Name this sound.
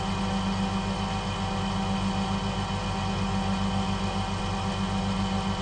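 wood lathe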